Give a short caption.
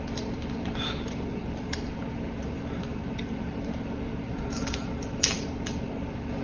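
Cooked shell-on shrimp being peeled by hand with long acrylic nails: scattered small clicks and crackles of shell.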